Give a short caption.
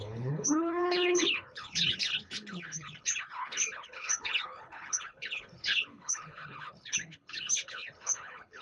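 Budgerigars chattering and warbling, a dense stream of quick chirps and squawks.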